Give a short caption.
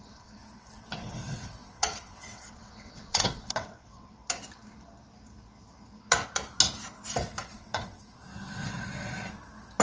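A metal spoon clinking and scraping against a stainless steel pot and a ceramic baking dish as braised mackerel and pork chop are scooped out, in scattered knocks and scrapes with pauses between.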